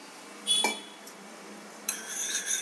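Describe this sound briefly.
Steel spoon stirring food colour and water in a small bowl.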